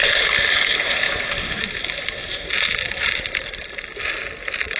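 Muffled underwater sound picked up by an action camera held below the surface: water rushing and sloshing against the housing, with scattered crackles and surges as the waves pass over.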